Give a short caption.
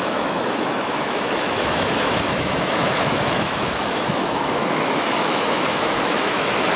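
Small lake waves breaking and washing up a sandy shore around boulders.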